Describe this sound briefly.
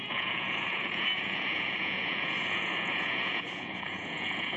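Steady hiss from an old film's soundtrack playing through a television speaker.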